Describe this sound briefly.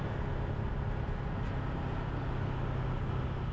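Motor scooter being ridden at a steady speed: an even engine hum under a constant rush of wind and road noise.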